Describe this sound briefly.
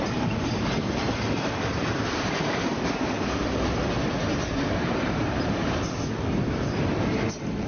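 Double-stack container train's well cars rolling past close by: a steady rumble and clatter of steel wheels on the rails.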